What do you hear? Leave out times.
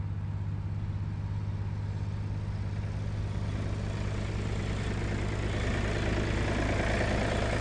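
Steady low engine drone and road noise from vehicles on a highway, a car following a farm tractor.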